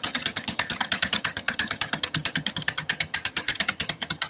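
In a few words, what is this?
parrot feet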